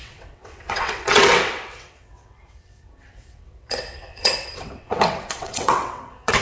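Steel ball bearings, chilled for a shrink fit, clinking and knocking against each other in a plastic tub as they are picked out by hand: a string of short metallic knocks with a brief ring, most of them in the second half. A louder scraping noise comes about a second in.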